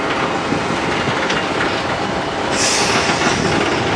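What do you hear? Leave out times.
Steady din of heavy machinery and a slowly rolling freight train as sand is loaded into railway hopper wagons, with wagon clatter.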